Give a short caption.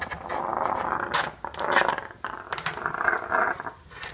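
African grey parrot growling a fierce defensive threat growl in three long bouts, with sharp clicks in between.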